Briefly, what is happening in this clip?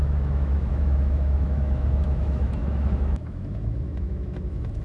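Land Rover Discovery Series 2 Td5 five-cylinder turbodiesel heard from inside the cab while towing a boat trailer, with a low engine drone that rises and falls with the throttle and the turbo whistle.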